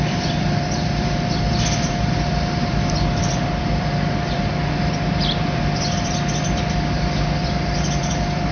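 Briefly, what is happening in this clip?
Birds chirping briefly now and then over a steady low machine-like hum with a constant tone.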